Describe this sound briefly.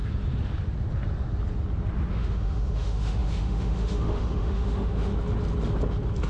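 A steady low engine rumble at idle.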